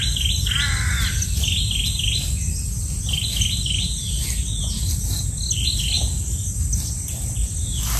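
A forest bird calling, short chirps repeated in little bunches about once a second over a thin, steady, high insect drone. Near the end come a few rustling footsteps.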